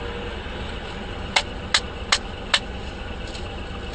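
Steady low hum of a stationary car heard from inside its cabin, with four sharp clicks about 0.4 seconds apart near the middle.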